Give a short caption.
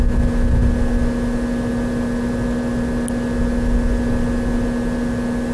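Steady electrical hum at a low level.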